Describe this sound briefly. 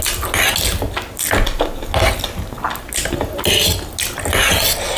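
Close-miked eating of chow mein noodles: a metal fork clinking and scraping on a plate as the noodles are twirled, between wet chewing and slurping mouth sounds. Irregular sharp clicks and smacks come throughout.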